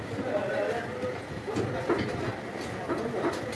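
Indistinct voices over a steady background rumble, with a few faint clicks.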